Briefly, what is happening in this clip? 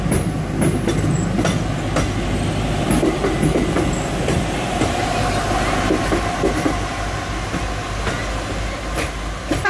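Plasser & Theurer EM 120 track recording car passing on the rails: a steady low rumble with sharp clicks of its wheels over the rail joints.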